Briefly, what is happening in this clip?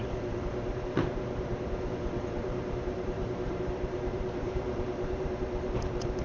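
Electric ceiling fans running: a steady whir with a held hum.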